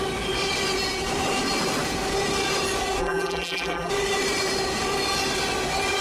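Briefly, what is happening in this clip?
Empty coal hopper cars rolling past at trackside: a steady rumble of steel wheels on rail with a rhythmic clickety-clack and a steady whine.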